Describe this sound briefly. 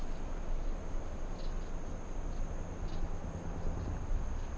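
Insects trilling steadily in a high continuous drone with faint regular pulses, over a low rumble.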